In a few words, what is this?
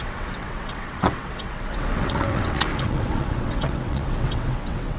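turn signal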